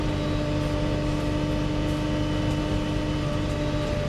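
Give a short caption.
Diesel engine of a MAN-chassis Alexander Dennis Enviro300 single-deck bus running steadily under way, heard from inside the passenger saloon.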